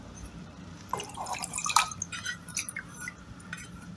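Soaked tamarind and its water being poured from a steel cup into a steel mixer-grinder jar: faint splashes and drips, with a few small clicks of metal on metal.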